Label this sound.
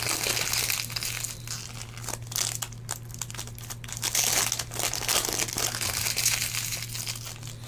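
card pack wrapper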